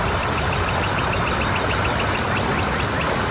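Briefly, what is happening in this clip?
Steady rush of a flowing river.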